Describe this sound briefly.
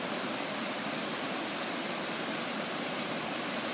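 Shell Falls on Shell Creek pouring in heavy flow: a steady rush of falling whitewater.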